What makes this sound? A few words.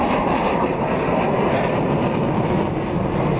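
jet engine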